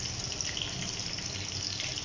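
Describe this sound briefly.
Diced onions and green peppers sizzling in a wok while a silicone spatula stirs them.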